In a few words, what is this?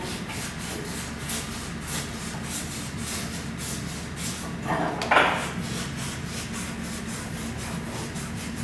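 hand tool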